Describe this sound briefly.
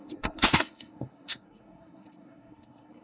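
Metal pick clicking and scraping in a Master M530 padlock's pin tumbler cylinder as it is raked open.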